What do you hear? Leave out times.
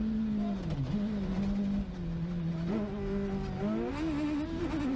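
Suzuki two-wheel-drive rally car's engine revving hard at full stage pace, its pitch climbing and dropping again and again through gear changes and lifts.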